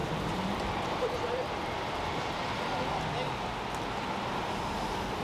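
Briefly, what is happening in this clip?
Steady road traffic noise from the elevated highway overhead, with faint voices talking now and then.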